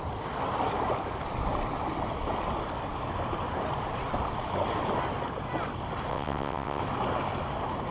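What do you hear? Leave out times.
Small waves washing onto a sandy shore, with wind on the microphone: a steady rushing noise.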